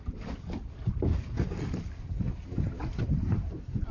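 Water sloshing and splashing against the side of a small boat as a fish thrashes at the surface, with wind on the microphone. The splashes come irregularly, the strongest about a second in.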